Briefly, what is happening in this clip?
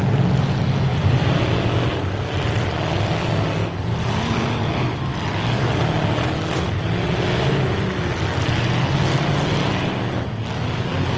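Many full-size demolition derby cars' engines running and revving hard at once, pitch rising and falling, with sharp crunches of cars ramming each other.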